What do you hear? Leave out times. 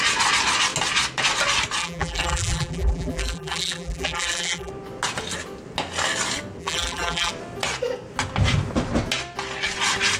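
Metal spoon stirring melted chocolate in a small stainless steel saucepan: repeated scraping against the pan's bottom and sides, broken by sharp clinks of spoon on metal. The chocolate is just finishing melting.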